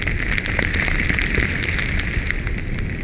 lake Alausas, Lithuania, small pieces of ice
hydrophone just under the moving small pieces of ice on a lake